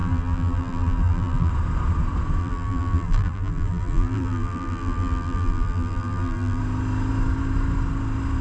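BMW R1150GS Adventure's boxer-twin engine running steadily, its note dipping briefly about three seconds in, with wind rumble on the microphone.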